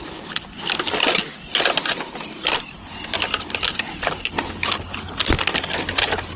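Irregular sharp clicks and light taps, a few a second, with one louder knock about two thirds of the way through: fishing rods and reels being handled.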